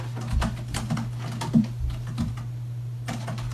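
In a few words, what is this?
cat claws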